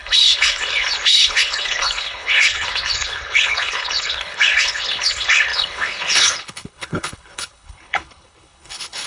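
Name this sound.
birds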